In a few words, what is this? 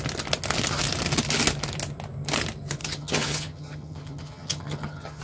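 plastic bag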